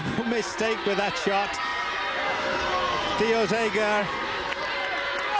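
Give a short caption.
Speech: a television commentator talking over a soccer match broadcast, with a steady noisy background beneath the voice.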